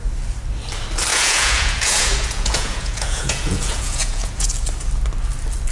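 Hook-and-loop fastening on a waist-trainer corset being pulled apart: a harsh tearing rasp about half a second in, a shorter one just after, then faint rustling and small clicks as the elastic straps are handled.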